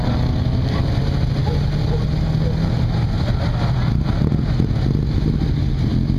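Engines of classic rally sedans running steadily at low revs as the cars roll slowly past.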